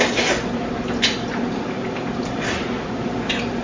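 Spicy ramen noodles being slurped and eaten: a few short, wet slurps, the clearest just after the start and about a second in.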